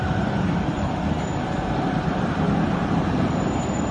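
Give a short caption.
Household baler's hydraulic power unit running with a steady hum as the press plate pushes down on the load.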